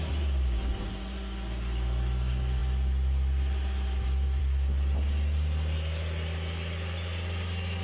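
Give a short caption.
Car engine running under load on a chassis dyno.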